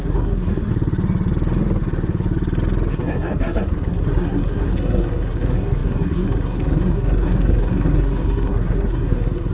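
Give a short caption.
ATV engine running steadily under way, its pitch shifting briefly a few times as the throttle changes.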